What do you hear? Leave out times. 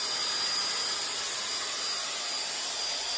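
Steady whine and hiss of a power tool spinning a buffing pad, polishing a plastic headlight lens with toothpaste as the compound.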